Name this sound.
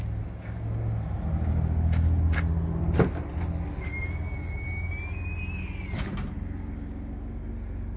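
car engine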